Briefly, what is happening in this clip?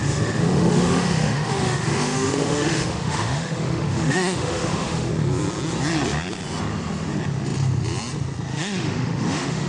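Several motocross bikes racing at once, their engines revving up and down in overlapping waves as riders throttle on and off through turns and jumps.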